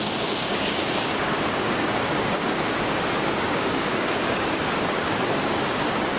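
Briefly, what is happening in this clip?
Steady rushing noise like running water, even and unbroken.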